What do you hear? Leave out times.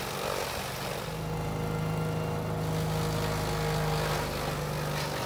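Vermeer wood chipper running loud and steady while green corn stalks are fed into its hopper and shredded into silage.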